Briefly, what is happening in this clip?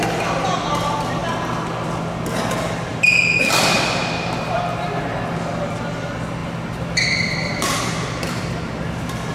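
Badminton doubles rally in a large hall: repeated sharp racket strikes on the shuttlecock, with a few short shoe squeaks on the court floor, over a steady low hum and background voices.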